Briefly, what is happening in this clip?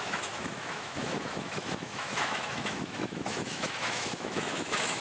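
Double-stack intermodal freight cars rolling past close by: steady wheel-on-rail noise packed with rapid clicking over rail joints.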